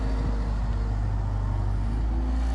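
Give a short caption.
Hyundai Robex 130W wheeled excavator's diesel engine running steadily under load while it digs and swings earth, with a few sharp clanks from the bucket and boom.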